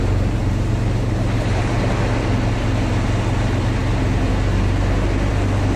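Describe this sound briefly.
A steady low motor drone with an even wash of outdoor noise above it, unchanging throughout.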